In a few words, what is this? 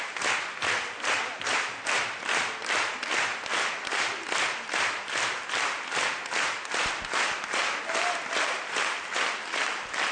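audience applause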